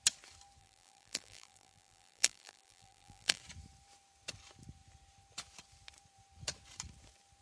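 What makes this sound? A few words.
pick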